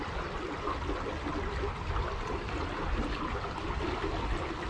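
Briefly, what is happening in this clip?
Steady rush of river water pouring out through a small weir's gates and running over rocks.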